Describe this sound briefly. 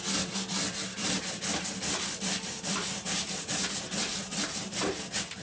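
Rapid, continuous scraping of an old wooden beam with a hand tool, stripping away its crumbling, dusty surface wood, with a steady low hum underneath.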